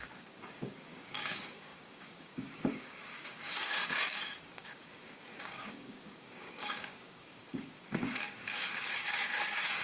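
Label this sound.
plastic straw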